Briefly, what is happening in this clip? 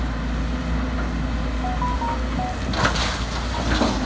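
Sumitomo SH210 excavators' diesel engines running steadily.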